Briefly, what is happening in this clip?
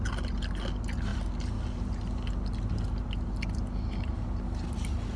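Car's engine idling, a steady low hum heard inside the cabin, with faint scattered clicks over it.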